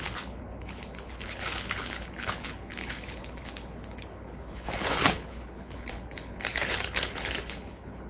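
Plastic zip-lock freezer bag of sour cherries rustling and crinkling as it is pressed flat and handled on a table, in irregular crackles with a louder crinkle about four and a half seconds in.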